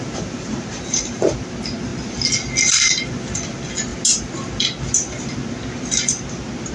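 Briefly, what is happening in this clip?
Irregular small clicks, taps and rustles of hands handling a plastic Honeywell CT410A electric-heater thermostat and its wire leads.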